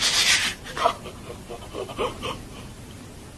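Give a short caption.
A person laughing: a few loud bursts.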